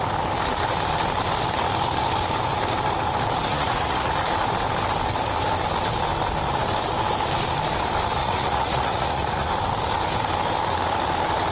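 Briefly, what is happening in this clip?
Drag racing cars idling at the starting line: a steady engine rumble with no revving.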